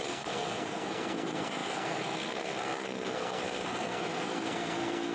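Small engine running hard at high revs, its pitch wavering up and down as the vehicle circles the vertical wooden wall of a well-of-death motordrome.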